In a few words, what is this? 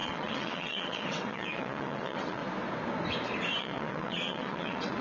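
bird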